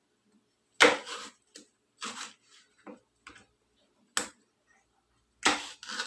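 Chef's knife slicing cucumber on a plastic cutting board: a string of irregular sharp knocks as the blade strikes the board, about eight or nine in all, the loudest a little over half a second in.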